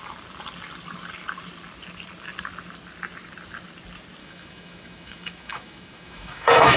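Water poured in a thin stream into a plastic tub of dry oat mix, a faint trickle with small drips. About six and a half seconds in comes one short, loud knock.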